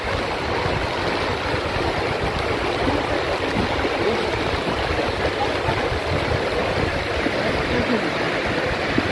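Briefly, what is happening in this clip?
Floodwater running across a street as a steady rushing noise.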